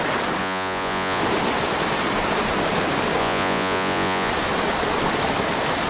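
A small mountain creek tumbling over rocks in little cascades, a steady rush of water.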